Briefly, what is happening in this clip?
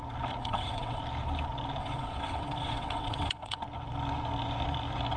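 Space Scooter rolling along a road.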